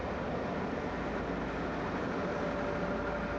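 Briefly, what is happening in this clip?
Pullman passenger coaches rolling past at speed: a steady rumble and rush of steel wheels on the rails.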